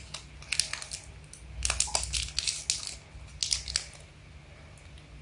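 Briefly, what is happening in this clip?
Candy wrapper being crinkled and torn open by hand.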